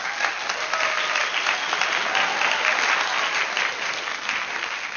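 Crowd applauding: dense clapping from many hands that starts abruptly and fades out near the end.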